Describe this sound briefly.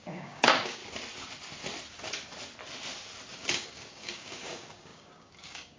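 Plastic packaging bag being torn open and rustled, with metal mounting plates clinking against each other as they are taken out; a few sharp clinks stand out.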